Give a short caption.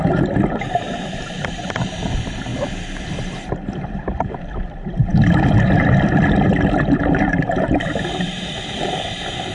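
Scuba diver breathing through a regulator underwater.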